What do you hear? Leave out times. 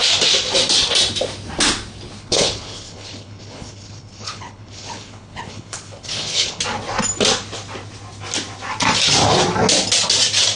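A puppy barking and whining, mixed with repeated sharp clicks and scuffles.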